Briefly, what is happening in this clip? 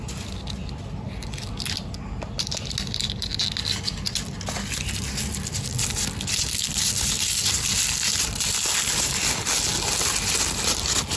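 Crinkly wrappers of an L.O.L. Surprise toy ball being torn open and crumpled by hand, in irregular rustling bursts with a few sharp clicks between them.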